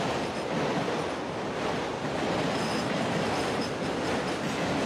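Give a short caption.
Freight cars of a long mixed freight train rolling past at speed: a steady, loud rumble of steel wheels on rail, with rhythmic clicking as the wheels cross rail joints.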